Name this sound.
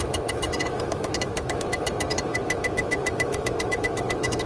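forging hammer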